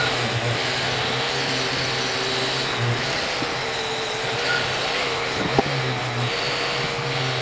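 Electric angle grinder running steadily while it is worked over a steel differential cover, with one sharp click a little over five seconds in.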